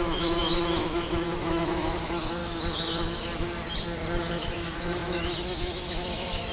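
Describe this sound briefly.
Bees buzzing.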